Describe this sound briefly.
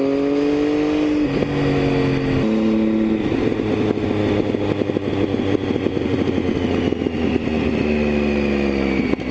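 Triumph Tiger 800's three-cylinder engine through an aftermarket Leo Vince exhaust, heard onboard while riding. The revs climb and fall repeatedly through the bends, with several sudden drops in pitch as it shifts gear.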